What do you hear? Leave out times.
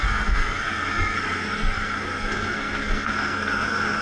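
Kubota B2710 compact tractor's three-cylinder diesel engine running steadily, driving a BearCat 540 chipper/shredder through the PTO, with a steady high whirr from the spinning chipper.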